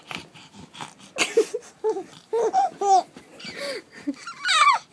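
Five-month-old baby laughing in short bursts of giggles, ending with a loud high squeal about four and a half seconds in.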